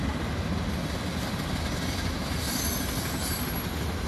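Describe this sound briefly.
Freight train of tank cars rolling past: a steady rumble of steel wheels on rail.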